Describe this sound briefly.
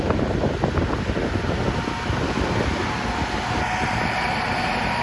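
UAZ-469 off-roader's engine running hard at held high revs as it climbs through deep mud, a steady loud drone with the tyres churning the mud.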